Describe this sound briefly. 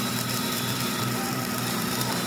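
Stick welding on the steel drum of a road roller.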